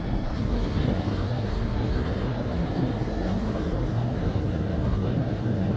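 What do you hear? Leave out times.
Ocean surf breaking and washing in: a steady rush of water that swells in several surges.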